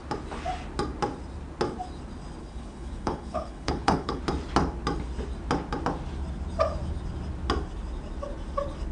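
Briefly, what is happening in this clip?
Stylus writing on the glass screen of an interactive display: an irregular run of sharp taps and short scratches as each stroke of handwriting lands, over a low steady hum.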